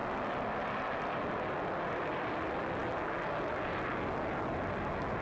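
Avro Vulcan XH558's four Rolls-Royce Olympus turbojets running in flight, a loud, steady jet noise as the delta-wing bomber banks away.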